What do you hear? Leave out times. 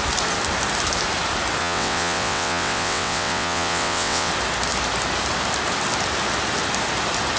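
Heavy rain pouring steadily onto a flooded tiled floor, with many drops splashing into the standing water.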